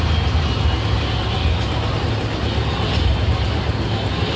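Steady rumble of a fairground kiddie roller coaster train, its cars running along a steel tubular track.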